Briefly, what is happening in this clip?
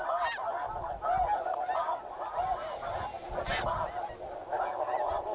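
A large flock of snow geese calling, a dense continuous chorus of overlapping honks and yelps.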